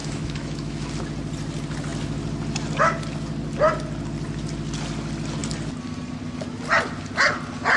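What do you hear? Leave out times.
A dog barking in runs.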